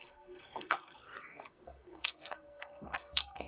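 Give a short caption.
Close-up mouth sounds of eating.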